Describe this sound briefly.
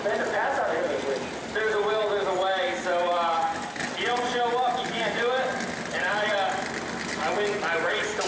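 Speech: a man talking steadily in an interview on a handheld microphone, with only brief pauses.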